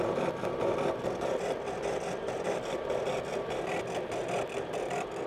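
Steinel SH4 horizontal milling machine cutting metal at slow spindle speed: a steady cutting noise with fast ticking from the teeth of a cutter head that is no longer sharp, over the hum of the motor and gearbox.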